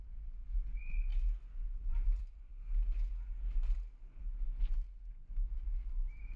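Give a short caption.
Downhill mountain bike ridden fast over stone paving, with wind rumbling on a helmet camera's microphone and the bike knocking and rattling over the bumps. Four short, high squeals cut through, the last one longer, like disc brakes squealing under braking.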